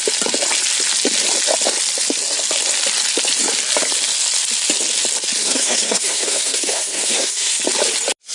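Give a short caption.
Mutton pieces sizzling as they fry in a steel wok, with a flat metal spatula scraping and clacking against the pan as they are stirred.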